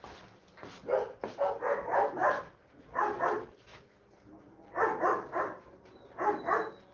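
Dogs barking in four short runs of quick, repeated barks.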